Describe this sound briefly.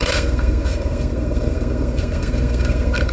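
Hard plastic model-car parts clicking and tapping as a scale-model chassis is handled and test-fitted.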